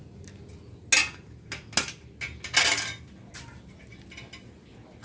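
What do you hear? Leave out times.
Metal clinks and clatter of a spanner and steel parts being worked on an old bicycle's rear axle and frame: scattered sharp clicks.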